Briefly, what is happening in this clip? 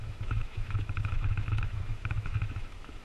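Mountain bike descending a dirt forest trail at speed: a steady low rumble of the tyres and wind on the helmet-mounted camera, with frequent sharp rattling clicks from the chain and frame over the bumps.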